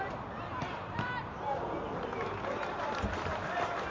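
Live pitch-side sound of a football match: scattered voices of players and a small crowd calling out across an open ground, with a few short sharp knocks.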